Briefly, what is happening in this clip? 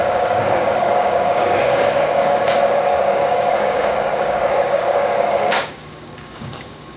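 Electric motor of a motorised projection screen rolling the screen up.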